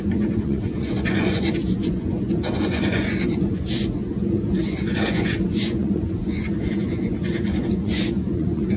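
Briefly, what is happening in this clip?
Black Sharpie felt-tip marker drawing small circles and ovals on paper: a series of short, faint scratchy strokes at uneven intervals, over a low steady room hum.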